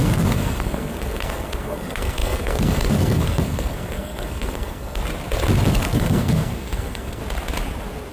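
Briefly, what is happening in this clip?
Aerial fireworks display.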